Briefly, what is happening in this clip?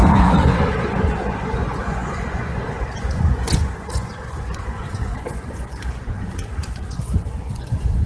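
Wind buffeting the microphone of a phone carried on a moving bicycle.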